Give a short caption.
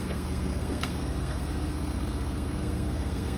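Steady, loud hum of a fishing boat's machinery, made of several low, even tones.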